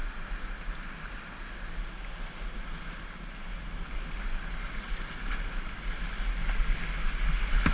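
Whitewater rapids rushing around a kayak, heard from a camera on the boat. The rush grows louder toward the end, over a low rumble of water and wind buffeting the microphone. There is one sharp knock about seven and a half seconds in.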